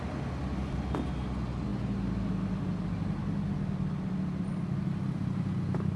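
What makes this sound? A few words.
vehicle engine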